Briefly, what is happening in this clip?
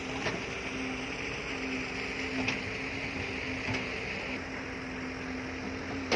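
Steady hum of a diesel engine running at constant speed, with a few short clicks.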